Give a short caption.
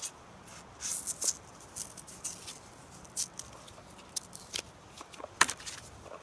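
Scattered light clicks and scrapes of a credit-card-size DMT diamond whetstone and its plastic sleeve being handled on a plastic workbench.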